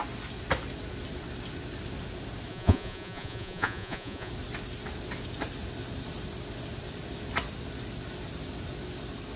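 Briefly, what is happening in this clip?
Steady hiss with scattered light crackles and taps as a whole-wheat roti cooks and is handled on a hot iron pan.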